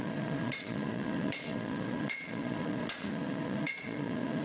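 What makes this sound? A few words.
power hammer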